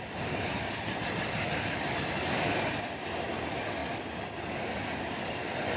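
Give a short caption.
Loaded log-carrying freight wagons rolling past on a curved track: a steady rumble of steel wheels on the rails.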